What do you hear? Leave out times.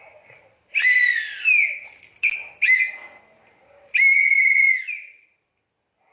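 A toddler blowing a small toy whistle in about a dozen separate short toots with pauses between. The pitch wavers and often drops as each breath runs out.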